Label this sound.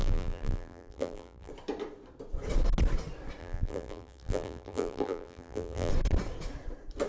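lawn mower engine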